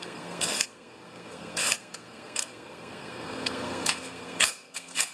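Black+Decker cordless impact driver run in several short bursts on a small engine carburetor's screw, with a quick run of sharp metal clicks near the end.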